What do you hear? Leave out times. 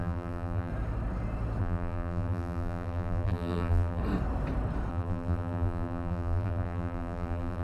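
Steady road and engine noise inside a moving car's cabin, with a deep low rumble and tyre hiss, plus a few light clicks.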